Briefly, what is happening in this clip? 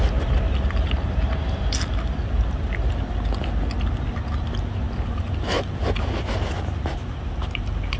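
Street ambience.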